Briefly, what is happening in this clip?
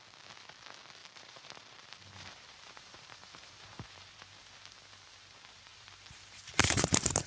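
Surface noise of a worn 16 mm film soundtrack: a faint hiss and crackle over a low hum.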